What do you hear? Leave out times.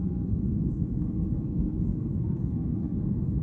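Jet airliner cabin noise: the engines and rushing air make a steady, loud low rumble, heard from a window seat over the wing as the plane climbs out after takeoff.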